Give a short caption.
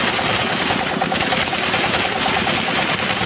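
Bandsaw mill running steadily as its blade rips lengthwise through a coconut-wood plank, a continuous machine drone under the hiss of the cut.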